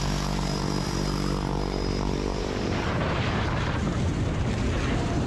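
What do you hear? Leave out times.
Small propeller airplane's engines running steadily, a constant multi-tone drone.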